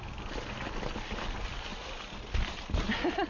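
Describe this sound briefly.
Mountain bike riding down a rough dirt trail: a steady rumble of tyres on the ground.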